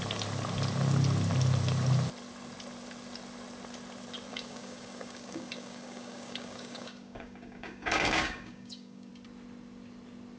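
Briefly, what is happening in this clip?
Raw purple and yellow potato sticks frying in hot oil in a steel pot, a dense crackling sizzle for the par-fry. There are sharp metal clinks from the wire fry basket as it goes in, and the sizzle cuts off suddenly. Later come a few light clicks and one short, loud metallic clatter.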